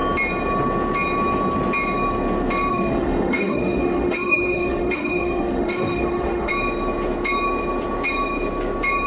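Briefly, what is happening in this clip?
EMD GP10 diesel locomotive drawing slowly past, its engine growing louder as it nears.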